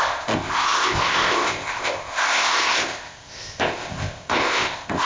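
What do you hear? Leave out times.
Plastic wallpaper smoother swept over freshly hung wallpaper, four long scraping strokes that press the strip flat against the wall.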